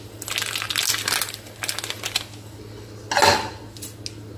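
Polythene bag full of batter crinkling as it is handled and twisted, in a run of crackles over about two seconds, then one sharper, louder crackle about three seconds in.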